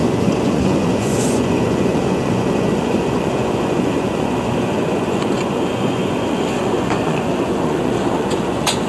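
Steady low room hum, with a brief paper rustle about a second in and a few faint clicks later as folded glossy cardstock pieces are handled and pressed together.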